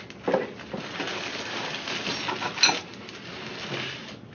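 Plastic packaging crinkling and rustling as bagged metal saw-kit parts are handled on a wooden bench, with a couple of sharper clicks, one about half a second in and one near three seconds.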